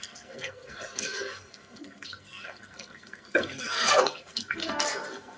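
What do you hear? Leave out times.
Chicken curry being stirred in a cooking pot after fried onion is added, with wet bubbling and dripping sounds.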